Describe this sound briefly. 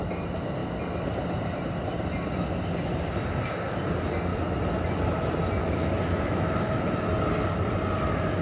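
Amtrak Pacific Surfliner passenger train crossing a long wooden trestle bridge: a steady rolling rumble that grows slowly louder as the train comes closer.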